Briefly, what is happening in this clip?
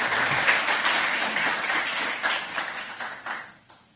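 Audience applauding after a speech, with many hands clapping.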